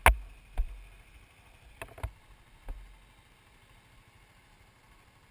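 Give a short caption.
A cluster of sharp knocks and taps from handling the GoPro action camera.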